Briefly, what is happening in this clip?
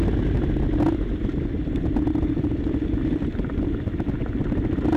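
Honda NC700's 670 cc parallel-twin engine running steadily as the bike is ridden along a gravel track, under heavy wind buffeting on the microphone.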